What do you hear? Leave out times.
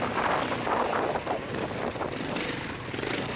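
Enduro motorcycle engine under way off-road, its revs rising and falling over and over as the rider works the throttle and gears on a dirt track.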